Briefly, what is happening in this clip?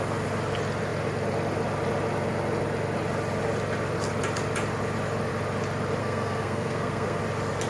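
A steady machine hum holding several fixed tones at an even level.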